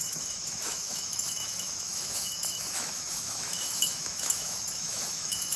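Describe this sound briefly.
Steady high-pitched chorus of insects in late-summer vegetation, with faint rustling of movement through grass.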